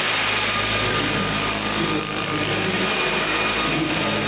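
Large-scale radio-controlled Boeing-Vertol CH-47 Chinook model helicopter flying, its tandem rotors and drive running steadily with a high whine over the rotor noise.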